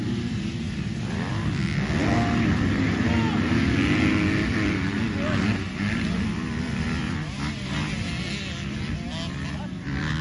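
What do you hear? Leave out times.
Several motocross dirt bikes racing around a dirt track. Their engines rev up and down over and over with rising and falling whines.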